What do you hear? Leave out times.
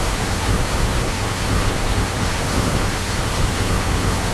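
Loud, steady hiss of recording noise, even from low to high pitch, with nothing else heard over it.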